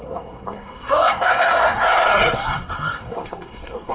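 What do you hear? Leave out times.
Gamefowl roosters calling.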